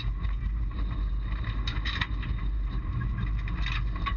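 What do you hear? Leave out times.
Mitsubishi Colt rally car at full stage pace, its engine working hard under steady tyre and road noise, heard loud from inside the stripped, roll-caged cabin.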